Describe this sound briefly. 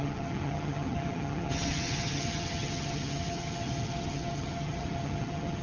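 A new Seoul Line 5 subway train with PMSM traction motors, heard from inside the passenger car while it runs.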